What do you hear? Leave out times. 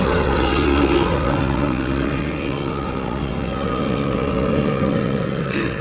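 Golf cart driving past.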